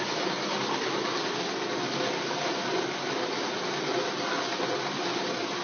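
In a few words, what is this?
drill press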